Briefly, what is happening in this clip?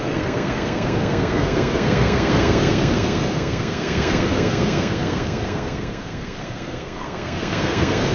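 Sea waves breaking and washing on a beach: a continuous rush of surf that swells and ebbs.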